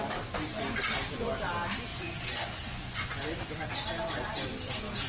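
Steak pieces sizzling on a hot flat-top teppanyaki griddle: a steady frying hiss broken by sharp clicks and taps a few times a second.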